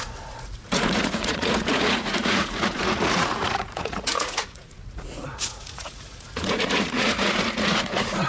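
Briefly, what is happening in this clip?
Salt pellets being scooped by cup from plastic bags and scattered onto a wet concrete walk: crinkling bag plastic and rattling, pattering pellets.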